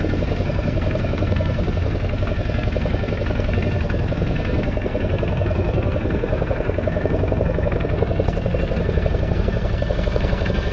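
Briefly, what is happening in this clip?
Fishing boat's engine running steadily at an even, unchanging pace.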